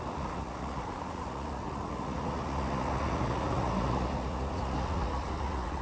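Street traffic: a steady low rumble of motor vehicle engines running close by, swelling a little midway as one passes.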